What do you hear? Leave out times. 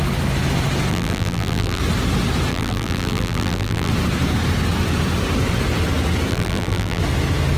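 Helicopter in flight heard from inside the cabin: a steady drone of rotor and engine with a strong low hum.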